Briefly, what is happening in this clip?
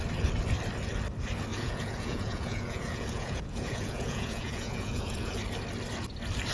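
Chicken pieces simmering in sauce in a nonstick wok: a steady bubbling sizzle with a low rumble, broken by three brief dips.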